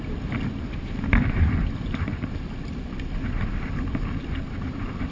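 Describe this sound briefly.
Kayak paddling on a moving river: steady water noise along the hull, with now and then a louder splash of a paddle stroke.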